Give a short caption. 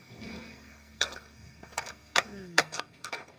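Metal spatula clinking and scraping against a steel wok while stirring garlic frying in oil.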